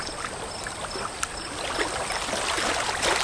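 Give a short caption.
Water swishing and splashing along the hull of a small boat moving slowly through calm river water, coming in irregular surges.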